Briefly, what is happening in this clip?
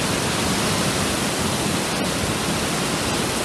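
Steady, even outdoor hiss with no distinct events in it.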